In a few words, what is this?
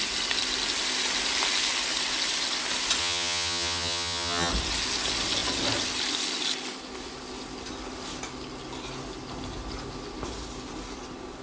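tap water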